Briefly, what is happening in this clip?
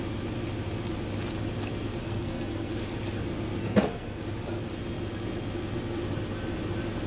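Steady hum of commercial kitchen ventilation and fryer equipment.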